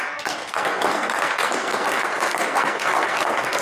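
Audience applauding, many hands clapping at once; it starts suddenly and keeps a steady level.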